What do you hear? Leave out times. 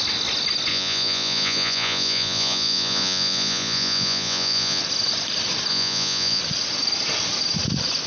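Insects chirring steadily in the grass, a faint high pulsing trill.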